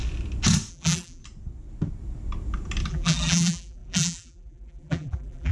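Cordless driver running in short bursts as it drives screws into a McCulloch Eager Beaver 2.0 chainsaw's housing, mixed with sharp clunks and rattles as the saw body is handled on a wooden workbench.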